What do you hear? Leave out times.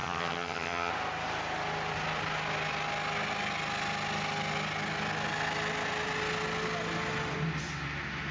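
Star military truck driving past on a sandy track, its engine running under load with a steady high whine over the rumble.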